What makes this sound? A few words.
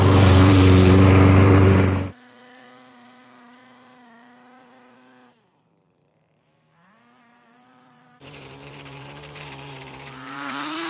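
lawn mower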